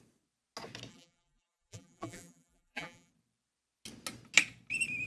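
Scattered light clicks and knocks from hands handling a Shaper Origin handheld CNC router with its spindle off, with a brief high-pitched tone near the end.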